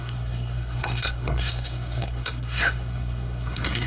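Nearly quiet room with a steady low hum and a few faint light clicks and taps, a couple about a second in and two more near the three-second mark, as a plastic embossing-powder tub, a paintbrush and a spoon are handled on the desk.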